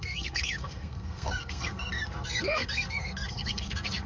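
A squeaky ball being chomped in a dog's mouth, giving runs of short, high-pitched squeaks, one lower and longer squeak near the three-second mark, over a steady low rumble.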